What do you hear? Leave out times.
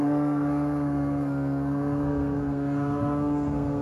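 Snowmobile's two-stroke engine running under throttle at a steady pitch.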